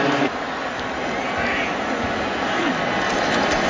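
Steady crowd noise from a large stadium crowd, with a brief voice at the very start.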